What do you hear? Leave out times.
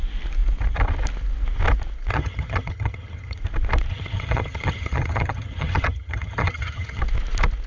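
Downhill mountain bike descending a wet trail: tyres crunching over gravel and dirt, and the bike rattling over bumps with frequent sharp knocks. Wind buffets the microphone as a steady low rumble.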